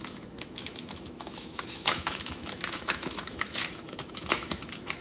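Wrapper of an NBA Hoops trading-card pack crinkling and tearing as it is opened by hand, a faint run of irregular crackles.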